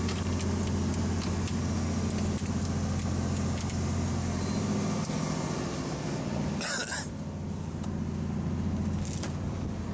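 A fishing boat's engine running with a steady low hum, with scattered light clicks and knocks. About seven seconds in, a brief hissing rush lasts about half a second.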